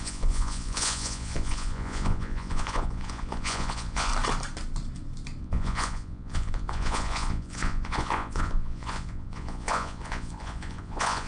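A 2020-21 Upper Deck Extended hockey card box being torn open and its foil packs pulled out and spread, with crinkling wrappers and tearing cardboard in irregular rustles and crackles.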